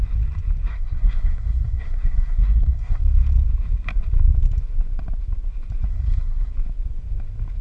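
Metal carabiners and climbing rope clicking and knocking now and then, with a sharper click about three and a half seconds in, over a low, uneven rumble of rope and handling noise on a chest-mounted camera's microphone.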